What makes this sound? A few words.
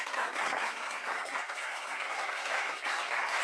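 audience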